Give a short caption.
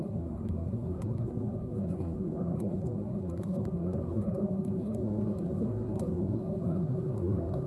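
A cat licking and chewing a liquid treat squeezed from a plastic tube, heard as faint scattered wet clicks of its tongue and mouth, over a steady low rumble.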